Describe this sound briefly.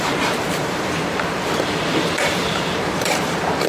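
Hand knife carving a wooden spoon.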